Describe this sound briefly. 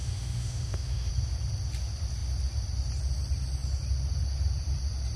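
Steady high-pitched chorus of forest insects over a continuous low rumble.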